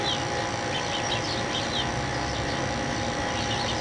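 Outdoor background: a steady drone with faint, scattered bird chirps over it.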